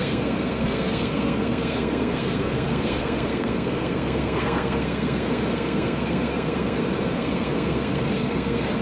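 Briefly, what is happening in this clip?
Paint booth exhaust fan running steadily with a faint constant whine, overlaid by clusters of short spray hisses.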